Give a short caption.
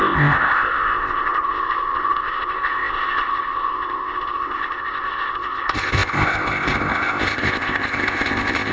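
A plane's motor whining.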